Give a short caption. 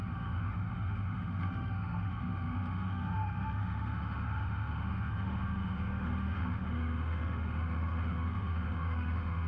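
Off-road vehicle engine running steadily while under way on a dirt trail: a strong low drone with a faint whine that drifts slowly up and down in pitch.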